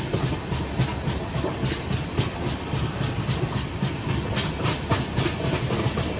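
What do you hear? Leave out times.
Passenger train coaches running at speed, heard from beside the coach: a loud steady rumble of wheels on track, with irregular clicks of the wheels over rail joints throughout.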